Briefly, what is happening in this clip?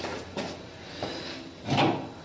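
Irregular small clicks, taps and knocks of metal parts and a hand tool as the dial indicator is unscrewed and lifted off the print-head carriage.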